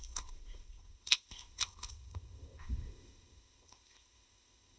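Bubble gum being chewed: irregular wet smacks and clicks of the mouth, the loudest about a second in.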